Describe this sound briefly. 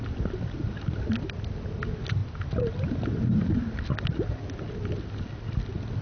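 Underwater sound through a camera: a muffled low wash of moving water.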